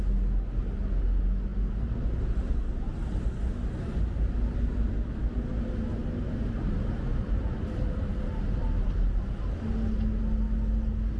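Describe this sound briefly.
Busy city street traffic.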